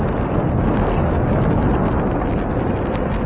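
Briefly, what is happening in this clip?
Wind buffeting the microphone of a camera on a moving bicycle: a steady low rumble of noise with no distinct events.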